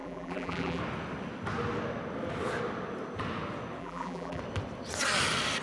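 German wheel (Rhönrad) rolling on a hardwood gym floor, its metal rings rumbling and thudding in rushing swells about once a second. Near the end comes a loud, noisy burst as the performer yells.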